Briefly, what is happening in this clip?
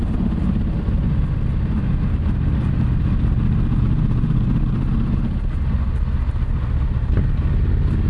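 Yamaha MT-07's parallel-twin engine running through an SP Tadao Power Box full exhaust system while riding at low speed, picked up close by a lapel microphone in the rider's back jeans pocket. The exhaust note rises and falls a few times as the throttle opens and closes.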